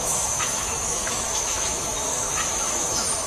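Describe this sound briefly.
Steady high-pitched insect chorus in tropical forest.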